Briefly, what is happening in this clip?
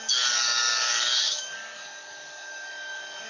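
CNC spindle whining steadily while a 0.8 module gear cutter cuts tooth slots in a brass gear blank.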